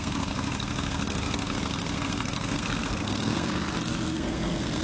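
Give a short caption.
Historic racing car's engine idling steadily close by through its side-exit exhaust.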